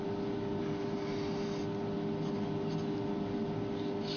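Felt-tip marker writing on paper: a few short, scratchy strokes, the last ones near the end the loudest.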